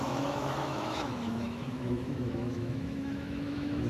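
Drag-racing cars' engines running hard as they accelerate away down the strip; the engine pitch drops a step about a second in.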